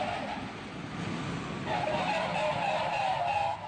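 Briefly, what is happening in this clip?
Recorded sound snippet from the GO-ON amusement ride.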